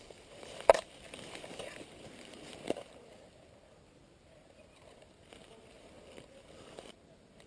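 Footsteps rustling and crunching through dry leaf litter, with two sharp clicks: a loud one about half a second in and a softer one about two and a half seconds in.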